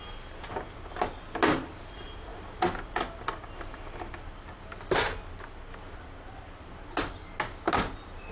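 Hard black plastic carrying case of a portable butane gas stove being handled and shut: about nine sharp plastic clacks and knocks at uneven intervals, the loudest near one and a half seconds in and near the end.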